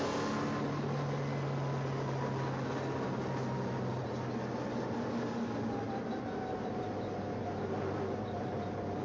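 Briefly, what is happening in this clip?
Race car engine running hard, heard from inside the stripped, roll-caged cabin, its pitch rising and falling with the throttle over steady road and wind noise.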